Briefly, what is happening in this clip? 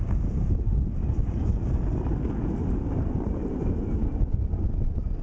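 Tram passing close by, a heavy rolling rumble of its wheels on the rails, with wind buffeting the microphone.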